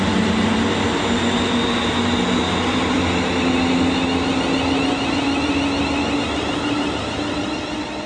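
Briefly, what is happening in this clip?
A ScotRail electric multiple unit train running past along the platform, with a steady rumble of wheels on rail.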